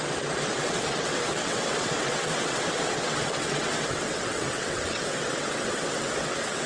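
A steady, even rushing noise, with a faint click about five seconds in.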